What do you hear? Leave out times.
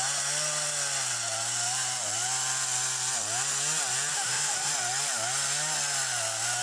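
Petrol chainsaw cutting into a large tree trunk.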